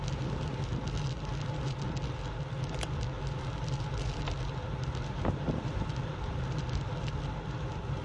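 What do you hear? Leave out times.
Wind rushing over the microphone of a bike-mounted action camera, mixed with the steady rumble of bicycle tyres on a rough lane during a fast downhill, with occasional sharp knocks from bumps in the road surface.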